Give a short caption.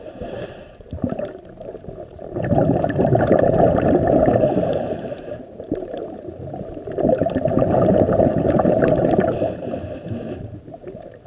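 Scuba regulator breathing heard underwater.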